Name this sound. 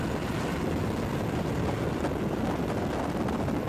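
aircraft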